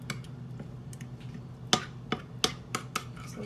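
A spoon stirring a thick, wet mixture of pumpkin purée, milk and seeds in a bowl, clicking and tapping against the bowl in irregular strokes.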